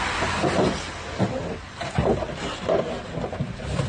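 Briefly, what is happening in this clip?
Ring binders and a cabinet shelf being handled.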